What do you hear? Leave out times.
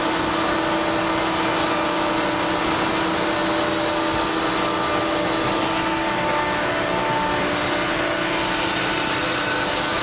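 Freefall lifeboat davit's lowering machinery running steadily.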